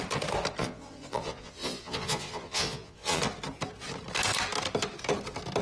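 Plastic side cover of a Keurig Mini coffee maker being pulled off by hand: a rapid run of plastic clicks, snaps and rattles as its clips let go. The loudest snaps come right at the start and again about four and a half seconds in.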